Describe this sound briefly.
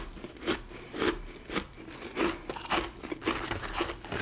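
Close-miked biting and chewing of humidifier freezer frost.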